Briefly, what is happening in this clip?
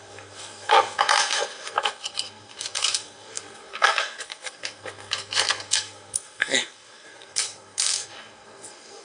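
Irregular plastic clicks, knocks and scrapes from a laptop's case and a screwdriver being handled while the laptop is taken apart and turned over. There are a few longer scraping rubs among the short clicks.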